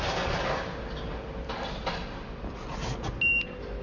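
Steady low rumble of a delivery step van, with footsteps and knocking as someone climbs aboard into the cargo area. About three and a half seconds in comes a single sharp metallic clank with a brief ring.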